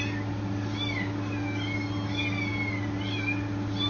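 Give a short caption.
Recorded cat meows played back through a speaker.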